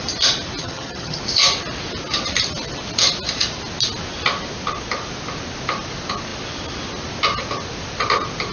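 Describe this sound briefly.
Scattered small clicks and scratches at an irregular pace, from fingers picking at and peeling a stuck decal on an e-bike's crank arm.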